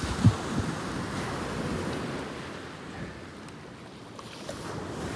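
Wind buffeting the microphone over sea wash at a boat, a steady rushing noise that eases off past the middle and swells again near the end, with one short low thump about half a second in.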